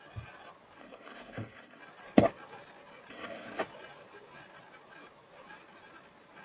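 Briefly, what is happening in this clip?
Low background hiss with a few scattered short clicks and knocks.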